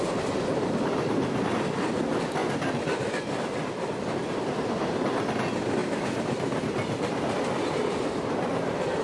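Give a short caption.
Union Pacific diesel locomotive's air horn sounding three blasts, each a chord of several notes, the third the longest.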